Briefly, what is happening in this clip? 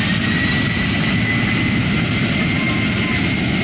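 Engine running up.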